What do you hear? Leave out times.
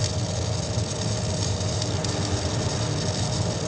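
Automatic MIG welding arc welding an end piece onto a large superheater flue tube.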